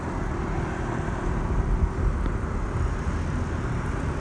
Soundscapes > Urban
Giao Thông Trước Cổng Khu Công Nhiêp Bình Hòa - Trafic sound - 2026.01.11 08:19
Trafic sound front of Khu Công Nghiệp Bình Hòa. Record use iPhone 7 Plus smart phone 2026.01.11 08:19.